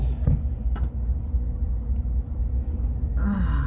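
A deck of tarot cards is set down on a table: one sharp click about half a second in, then a lighter one a moment later. A short breathy sigh follows near the end.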